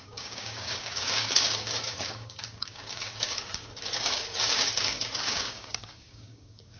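Water with spices in a steel pan heating towards the boil: a hissing with many small crackles and pops as bubbles form, swelling twice and easing off near the end.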